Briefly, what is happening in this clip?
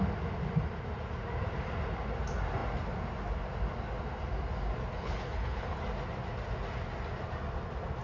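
Keikyu electric train accelerating.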